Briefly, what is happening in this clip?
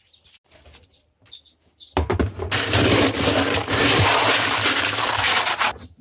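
Dried corn kernels being scooped out of a plastic feed bin with a small plastic tub.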